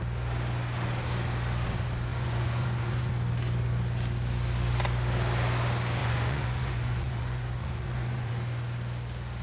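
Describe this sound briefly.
A ship's engines running with a steady low drone over wind and sea noise on deck.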